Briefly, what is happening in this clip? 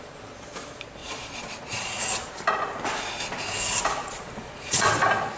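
A Peugeot Frères carpenter's drawknife is pulled along wood, shaving it with scraping strokes: first uneven strokes peeling bark from a branch.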